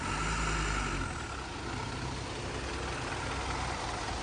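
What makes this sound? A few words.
truck engine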